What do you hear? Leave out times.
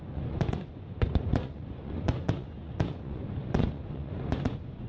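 Aerial fireworks display.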